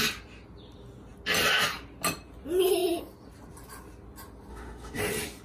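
Two young children giggling in a few short breathy bursts, one of them a brief pitched laugh about halfway through, with a couple of light clicks of plates or cutlery on the table.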